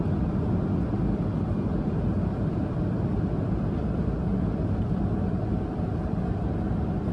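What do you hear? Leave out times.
Steady low cabin drone of a Boeing 777-300ER in cruise: the even rush of airflow and engine noise heard inside the passenger cabin.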